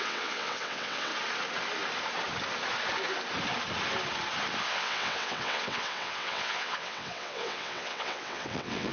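Heavy monsoon rain pouring down in a steady hiss, with strong gusty wind; gusts buffet the microphone in low rumbles now and then, most around the middle and near the end.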